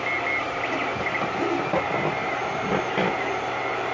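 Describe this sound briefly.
Creality Ender 3 3D printer running a print: its stepper motors whine in short steady tones that jump in pitch with each move, over a steady hum.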